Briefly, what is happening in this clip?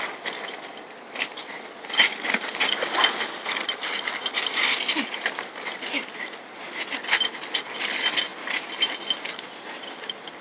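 Irregular small clicks and crunches of broken ice and grit on asphalt, scuffed under boots and a dog's paws.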